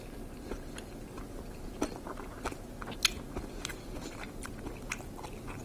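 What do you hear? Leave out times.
Close-miked chewing of a mouthful of jjapaguri noodles with steak and kimchi, full of short wet mouth clicks and smacks.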